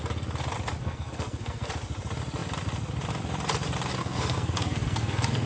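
Small motorcycle engine running at low riding speed, a steady low rumble with scattered clicks and rattles over a rough lane; it grows a little louder about two thirds of the way through.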